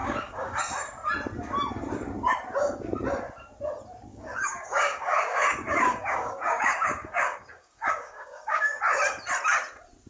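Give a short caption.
Dogs barking rapidly over and over, with a couple of short pauses.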